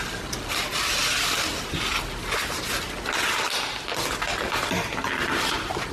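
Paper pages of a thick handmade journal being turned and handled: rustling and sliding paper with sharp flicks and taps, the loudest a little past halfway.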